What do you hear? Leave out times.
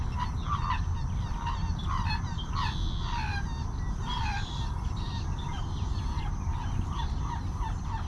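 Several marsh birds calling.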